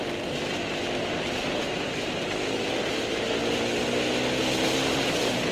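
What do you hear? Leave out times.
Onboard sound of a trail motorcycle's engine running along a track, its note rising several times as it accelerates, under a steady rush of wind noise.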